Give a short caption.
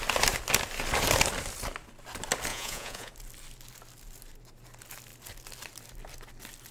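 Food packaging crinkling and rustling as it is handled and opened.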